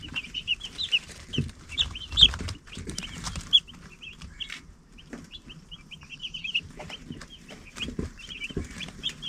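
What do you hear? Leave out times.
A brood of baby chicks peeping continuously, many short high peeps overlapping, with a few sharp knocks now and then.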